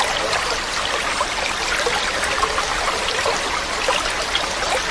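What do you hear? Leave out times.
Small stream trickling over rocks in a little cascade: a steady rush of running water with scattered small splashes and drips.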